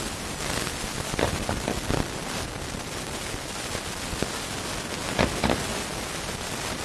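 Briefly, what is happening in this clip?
Fireworks display: a steady crackling hiss from bursting glitter stars, with repeated sharp bangs of shells exploding at irregular intervals.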